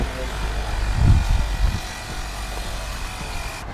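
Steady low hum inside the cabin of a stationary car, with a faint thin steady tone that cuts off just before the end.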